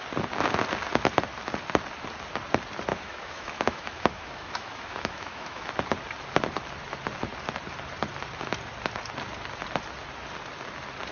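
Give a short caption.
Steady rain.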